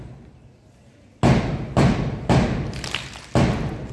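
After about a second and a half of quiet, loud sharp thuds begin in a steady beat, about two a second, each ringing out briefly. They keep time for a mass P.T. drill.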